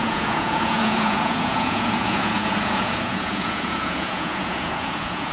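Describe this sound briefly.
High-deck intercity coach passing at speed on a wet toll road: engine drone with a steady tone and tyre rush, fading steadily as the coach drives away.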